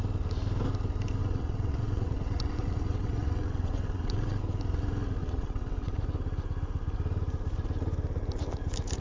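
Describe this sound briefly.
Yezdi Scrambler's single-cylinder engine running steadily as the motorcycle is ridden, with crunching and scraping from the tyres on a rough mountain road.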